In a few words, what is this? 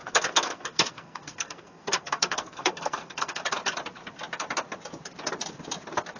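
metal shear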